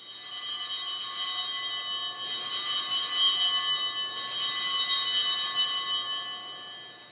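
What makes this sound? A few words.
altar bell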